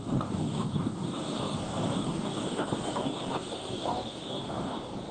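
LMS 3F 'Jinty' 0-6-0T steam tank locomotive on the move, with a steady loud hiss of steam and irregular knocks and clatter from the wheels on the track.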